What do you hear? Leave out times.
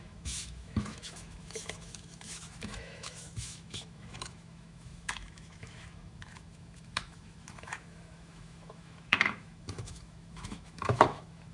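Paper squares and a card box being handled and set down on a hard concrete worktop: scattered light taps, clicks and paper rustles.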